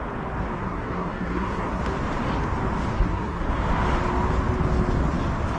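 Steady rushing outdoor noise with a deep rumble, of the kind wind on the microphone or distant traffic makes. A faint thin tone comes and goes through it, held longest about three and a half seconds in.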